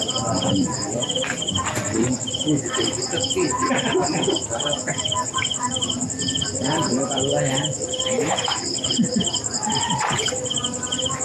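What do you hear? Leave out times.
Chorus of night insects: a steady high-pitched trill with a fast, rhythmic pulsing chirp beneath it. Faint, indistinct voices murmur now and then.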